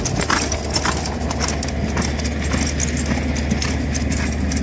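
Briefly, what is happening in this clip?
Hoofbeats of a liver chestnut cutting-horse mare loping on arena sand.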